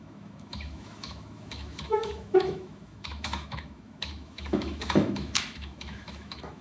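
Typing on a computer keyboard: irregular keystrokes starting about half a second in, with a brief pitched sound around two and a half seconds in.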